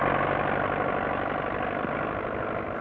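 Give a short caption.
A vehicle engine running steadily.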